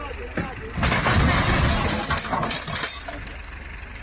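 A lorry overloaded with sugarcane tipping over onto its side: a loud crash about a second in as the cab and load hit the road, dying away over about two seconds.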